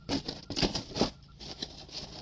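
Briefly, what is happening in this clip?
Hands handling the parts of a wooden beehive box: irregular light taps, scrapes and rustles of fingers and loose debris on the box's white inner board.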